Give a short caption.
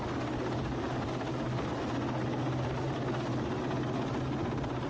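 Helicopter noise throughout.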